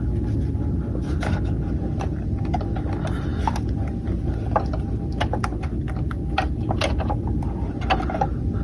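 Light, irregular clicks and taps of plastic model-kit parts being handled and fitted, with a few sharper clicks in the second half, over a faint steady low hum.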